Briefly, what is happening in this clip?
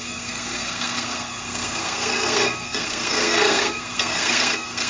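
Small wood lathe's motor running with a steady whine while a hand-held turning tool cuts a spinning sugar maple pen blank.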